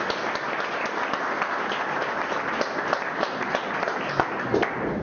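Applause: many people clapping together, thinning out near the end.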